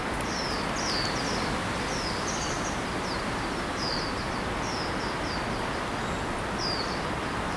古寧頭戰史館, Jinning Township - In the woods
Birds singing, Wind, In the woods
Zoom H2n MS+XY